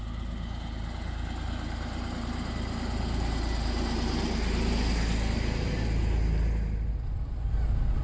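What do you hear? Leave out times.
Magirus Deutz 170D11 four-wheel-drive truck's air-cooled Deutz diesel engine running as the truck drives up a gravel track and passes close by, growing steadily louder, with its tyres on the gravel.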